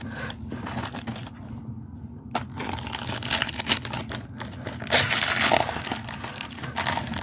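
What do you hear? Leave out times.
Small plastic Reese's Pieces wrappers being crinkled and torn open by hand, in repeated bursts of rustling with a few short pauses.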